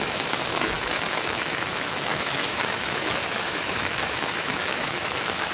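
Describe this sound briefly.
Steady rain falling on foliage and grass, an even hiss of many drops.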